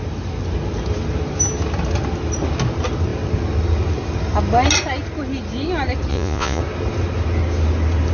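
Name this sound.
engine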